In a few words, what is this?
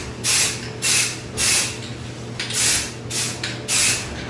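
spray can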